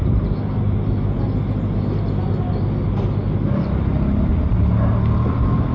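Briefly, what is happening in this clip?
A road vehicle's engine running, a steady low rumble.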